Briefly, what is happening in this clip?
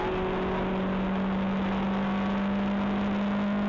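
Acura RSX Type-S's K20A2 2.0-litre four-cylinder engine heard from inside the cabin, pulling hard at high revs around a race track.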